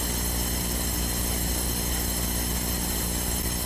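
Steady electrical hum and hiss on a light aircraft's intercom and radio audio line, with no change and no events.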